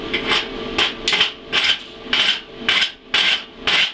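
Weld slag being cleaned off the 7018 cover-pass bead of a steel test plate with a hand tool: quick sharp strokes against the metal, roughly two or three a second, over a faint steady hum.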